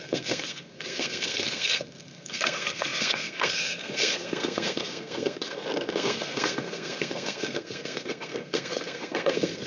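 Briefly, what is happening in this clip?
Thick patterned craft paper being folded by hand along its score lines and pressed flat, giving irregular paper crackles and rustles.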